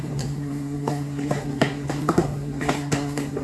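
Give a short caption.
Cake batter being beaten by hand in a bowl: light, irregular clicks and taps of the utensil against the bowl, over a steady low hum.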